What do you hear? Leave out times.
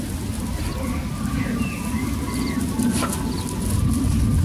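Birds chirping in short groups of quick high notes.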